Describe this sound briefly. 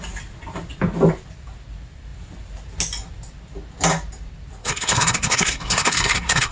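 Handling noise as a dirt bike gas tank is fitted back onto the frame: scattered knocks and clatter.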